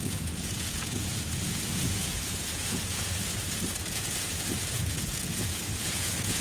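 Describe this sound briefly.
Heavy rain pelting the roof and windshield of a moving car, heard from inside the cabin as a dense patter, over a steady low rumble of the car on the wet road.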